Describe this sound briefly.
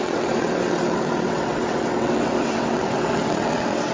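Automatic wall rendering machine: a few knocks and clinks.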